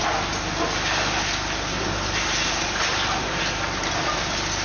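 Long-reach demolition excavator running steadily while its jaws crush and break the concrete and masonry of the building, with frequent irregular cracks and crunches over the engine drone.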